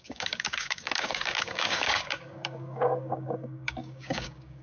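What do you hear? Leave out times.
Kitchen utensils and dishes clinking and clattering.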